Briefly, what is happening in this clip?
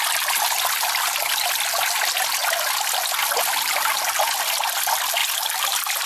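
Water trickling and splashing steadily into a shallow mud pond.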